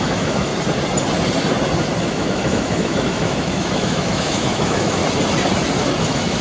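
Empty flat freight wagons rolling past at speed: a steady rumble of steel wheels on the rails.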